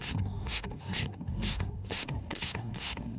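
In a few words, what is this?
ratchet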